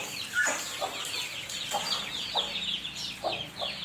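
A flock of chickens: many young chicks peeping in a continuous chorus of high chirps, with adult birds giving short, lower clucks every second or so.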